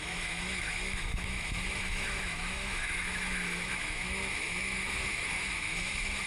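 Banana boat towed at speed through choppy sea: rushing water and spray over a low engine hum from the tow boat that wavers up and down in pitch. A few thumps come between one and two seconds in.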